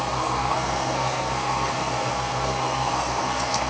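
Towboat's engine running steadily underway, with a low throb pulsing about four times a second over the rush of water along the hull. A single click sounds right at the start.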